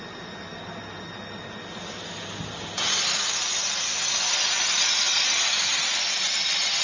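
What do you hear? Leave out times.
CNC plasma cutting table: a low machine hum with a faint steady whine.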